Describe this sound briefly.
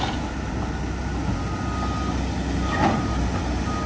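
Heavy diesel earthmoving machinery running steadily, a CAT hydraulic excavator loading a dump truck, with a reversing alarm beeping at even intervals. A few sharp knocks and clatters come as the bucket dumps rock into the truck bed.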